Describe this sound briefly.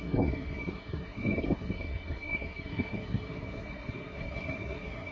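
GBRf Class 73 locomotives running at low speed as they approach with a test train. There is a steady low rumble with irregular low surges, and a thin, high steady whine that holds throughout.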